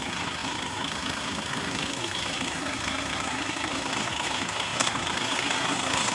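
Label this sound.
bus engine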